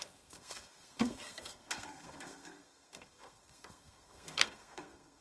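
Handling noises of tools and fittings: scrapes and light clicks, a sharp knock about a second in and a smaller knock about four seconds in.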